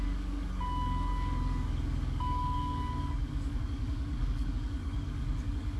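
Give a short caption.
BMW E32's engine starting.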